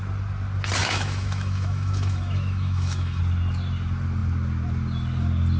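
A rooster crowing, one drawn-out call starting near the end. About half a second in there is a short, loud rustling crack, louder than anything else, and a steady low hum runs underneath.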